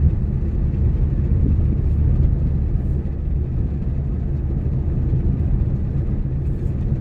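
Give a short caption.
Steady low rumble of road and engine noise heard inside the cabin of a car driving along a city street.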